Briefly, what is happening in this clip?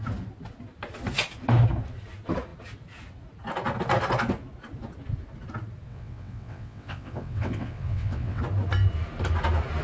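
Scattered knocks and clunks as a circular saw is handled and shifted on a wooden work table.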